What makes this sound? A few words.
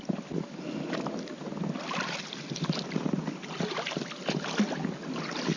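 inflatable boat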